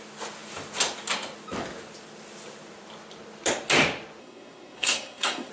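Footsteps on a hard floor and an interior door being handled: a scatter of irregular knocks and clicks, the loudest about three and a half seconds in.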